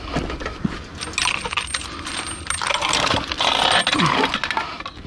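Metal clinks, rattles and scraping as a small electric kids' scooter, with its motor and wiring hanging loose, is handled on a concrete driveway. The loudest scrape and clatter come in the second half.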